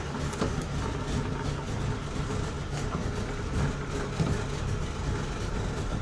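Trabant 601's two-cylinder two-stroke engine idling steadily, a little below its normal idle speed.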